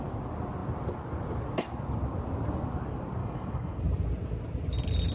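Steady low rumble, with a single sharp click about one and a half seconds in and a brief high rattle near the end.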